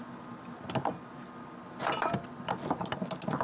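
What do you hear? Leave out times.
Plastic fuel pump locking ring being worked loose with a clamp-on metal ring tool.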